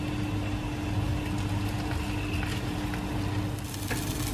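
Steady low electrical hum with a constant tone above it, with a few faint clicks shortly before the end.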